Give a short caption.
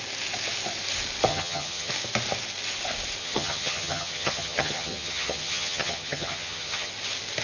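Fried rice sizzling in coconut oil in a non-stick wok, stirred and turned with a wooden spatula that scrapes and taps the pan in quick, uneven clicks over a steady hiss.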